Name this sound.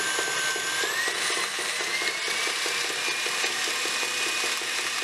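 stand mixer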